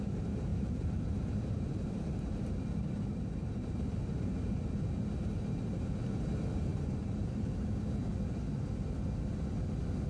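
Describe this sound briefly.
Cabin noise inside a Boeing 717-200 on approach with flaps extended: a steady roar of airflow and the rear-mounted Rolls-Royce BR715 turbofans.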